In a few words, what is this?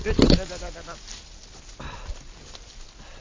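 camera rustling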